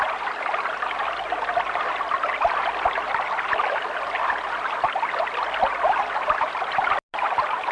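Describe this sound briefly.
River water lapping and rippling in a steady wash.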